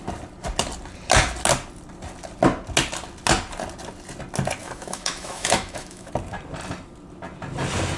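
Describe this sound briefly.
Hands tearing open and crinkling foil trading-card pack wrappers and handling the cardboard box they come in: irregular sharp crackles and rustles.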